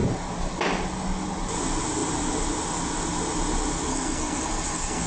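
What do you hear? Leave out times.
Hot air rework station blowing with a steady hiss while desoldering a burned component from a laptop logic board.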